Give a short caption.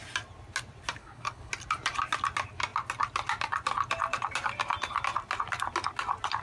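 A rapid run of sharp clicks and clinks, like a spoon knocking and scraping inside a container while scooping sauce. It starts with a few scattered clicks.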